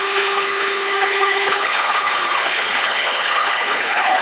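Audience applauding in a hall, with a few held steady tones sounding over the clapping.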